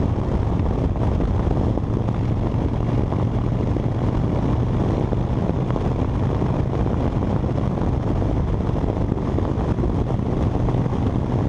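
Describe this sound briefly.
Harley-Davidson Dyna Fat Bob's air-cooled Twin Cam V-twin running at a steady cruising speed, with wind rushing over the camera. The engine note holds one low, even pitch with no shifts or revs.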